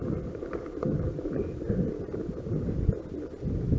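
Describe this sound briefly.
Mountain bike riding over rough grass and gravel, heard as a low rumble with irregular thumps from bumps in the track and wind buffeting on the camera microphone.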